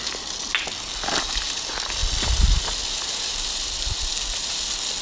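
Liquid drain cleaner poured from a small plastic bottle through a plastic funnel into a PET bottle, a faint hiss. There is a sharp click about three-quarters of a second in and a low rumble a little past two seconds.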